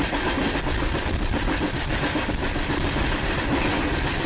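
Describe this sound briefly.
Steam train running, a continuous dense rumble.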